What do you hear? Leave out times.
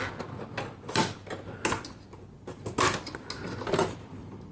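Irregular clicks and knocks from a desktop computer's steel case and plastic cable connectors being handled while power supply cables are worked loose, with a few louder knocks scattered through.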